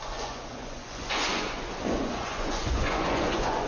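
Rustling and knocking of things being moved or handled, starting about a second in and growing louder, with low thumps in the second half.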